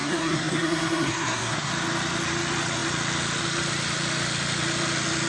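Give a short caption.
Concrete vibrator running steadily, its flexible shaft sunk in freshly poured footing concrete: an even engine hum with one strong, slightly wavering tone.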